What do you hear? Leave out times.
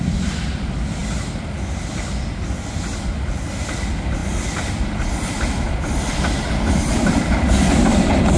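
Steam locomotive Ec 3/5 pulling away.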